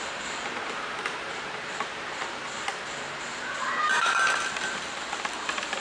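A baby monkey and a toy poodle scuffling on a tiled floor: scattered light clicks, then about four seconds in a short burst of scrabbling with a brief high squeak as the monkey grabs the dog.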